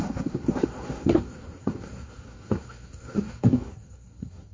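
Irregular knocks, taps and rustling from small objects handled close to the microphone, with the loudest knocks near the start and about a second in. The sounds thin out in the last second.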